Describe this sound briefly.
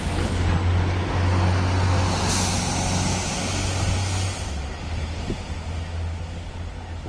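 Network Rail multi-purpose track vehicles DR 98003 and 98010 passing through at speed: a loud diesel engine rumble with wheel and rail noise.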